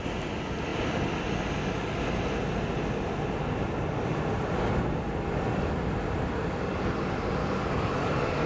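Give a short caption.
Boeing 737-800's CFM56-7B turbofan engines running at taxi power: a steady rushing jet noise with a faint high whine.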